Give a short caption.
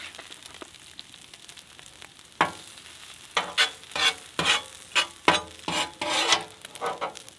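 Metal spatula scraping across the steel cooktop of a Blackstone 17-inch griddle as food is lifted off it.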